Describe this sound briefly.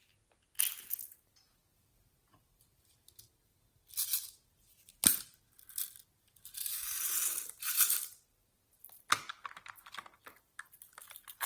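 Hands handling hard plastic toys and a small plastic cup: scattered clicks, knocks and rustles.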